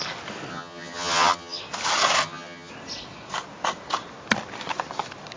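Steel plastering trowel scraping wet sand-and-cement render, two strong scrapes about one and two seconds in, followed by several short clicks and a sharp tap of the trowel.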